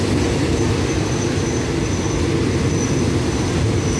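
Diesel-hauled passenger train at the platform: a steady, loud low rumble from its engine, with a faint high-pitched tone coming and going over it several times.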